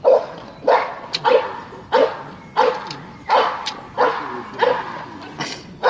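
A dog barking repeatedly in a steady series, about ten barks at roughly one and a half a second.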